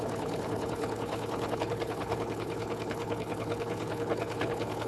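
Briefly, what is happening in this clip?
Domestic sewing machine running steadily at speed through free-motion stitching, the needle going up and down in a rapid, even run without stopping.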